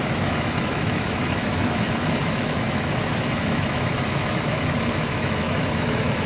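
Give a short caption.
Steady, unchanging drone of an idling vehicle engine.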